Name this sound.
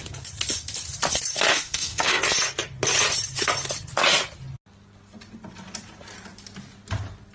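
metal object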